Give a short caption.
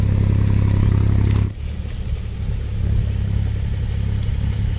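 Onion and ground-spice masala with a little water sizzling and bubbling in a pan as it cooks down, over a steady low hum.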